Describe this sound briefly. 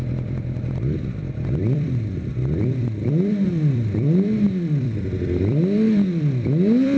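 Kawasaki Ninja ZX-6R's inline-four engine idling steadily.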